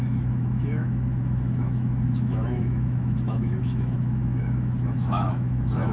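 Steady low machine hum with no change in pitch or level, under faint, quiet talk.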